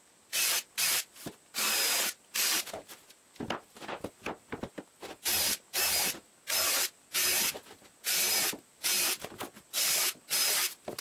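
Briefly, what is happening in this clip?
A few scattered knocks and clicks.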